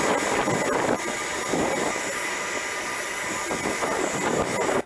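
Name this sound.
belt sander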